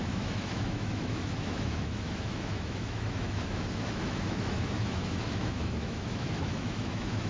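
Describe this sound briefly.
Motorboat under way at speed: churning wake water and wind on the microphone over a low, steady engine drone.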